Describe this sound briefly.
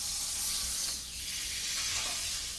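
Picanha searing on a hot grill grate, the salted meat and its fat sizzling.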